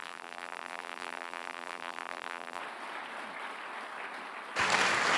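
A large seated audience applauding, an even steady clapping that gets suddenly louder about four and a half seconds in.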